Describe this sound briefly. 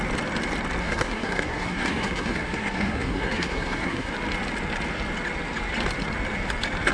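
Electric mountain bike with a Bosch mid-drive motor ridden along a gravel track: steady tyre noise and wind on the microphone, with a faint steady motor whine.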